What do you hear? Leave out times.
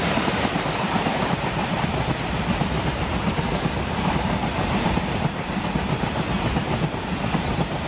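Loaded BCNA covered freight wagons running past, their steel wheels clattering steadily over the rail joints in a continuous clickety-clack.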